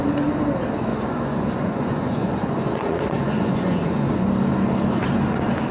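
A steady, high-pitched drone of crickets or other insects over outdoor background noise, with a few sharp clicks, the clearest about three and five seconds in.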